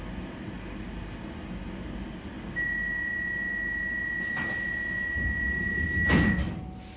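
Door-closing warning on a C14 metro car: one steady high beep starts about two and a half seconds in and lasts about four seconds, with a click partway through. The sliding doors shut with a loud thud just before the beep ends, over the low hum of the stationary train.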